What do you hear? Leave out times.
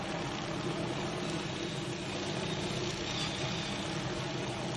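Helicopter carrying a hanging aerial tree-trimming saw on a long boom, hovering overhead with a steady engine and rotor drone.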